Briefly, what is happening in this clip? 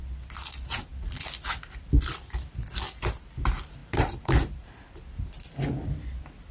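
Clear glitter slime with star sequins being pressed, stretched and pulled apart by hand, giving irregular sticky pops and crackles that come in clusters with quieter gaps between.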